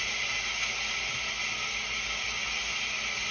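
A steady, even hiss with no distinct knocks or clicks.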